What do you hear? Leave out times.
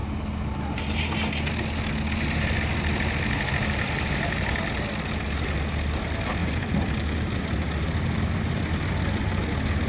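Diesel engines of a Volvo tracked excavator and a farm tractor running steadily while the excavator digs and loads silt.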